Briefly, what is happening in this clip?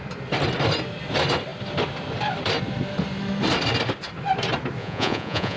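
Crawler excavator's diesel engine running under load, with repeated scraping, clanking and knocking as its steel bucket breaks up and drags slabs of broken road pavement.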